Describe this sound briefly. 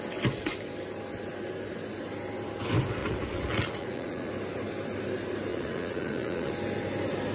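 Shark vacuum cleaner running steadily with a faint whine, its crevice nozzle held at the opening of a vacuum bag. Repeated irregular rattles and scrapes as debris is sucked out through the nozzle and the nozzle knocks on the bag's plastic collar.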